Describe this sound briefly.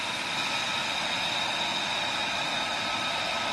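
Steady high-pitched turbine whine of jet aircraft and ground equipment on a flight line, with several sustained tones over a rushing noise. The tone shifts abruptly a few times.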